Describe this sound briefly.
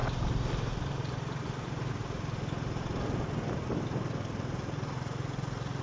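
Steady running noise of a vehicle travelling along a road: a constant low engine hum under a wash of road and wind noise.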